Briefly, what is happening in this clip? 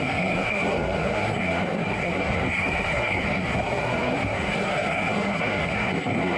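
Walkera QX350 quadcopter's four electric motors and propellers whining steadily, heard close up through the drone's own onboard camera.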